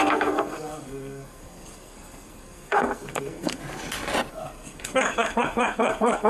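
African grey parrot vocalizing: a short call, a few sharp clicks, then a fast run of about eight repeated pitched notes that ends in a longer note falling away.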